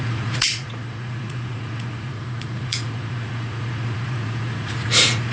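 Small handling noises from a plastic lighter and a cardboard fishing-line box: one sharp click about half a second in, a smaller click midway, and a brief rustle near the end, over a steady low hum.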